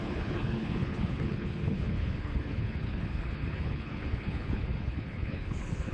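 Wind buffeting the GoPro's microphone on a moving boat: a loud, steady rumbling rush that flutters in strength.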